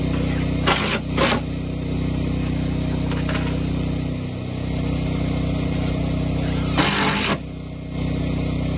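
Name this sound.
generator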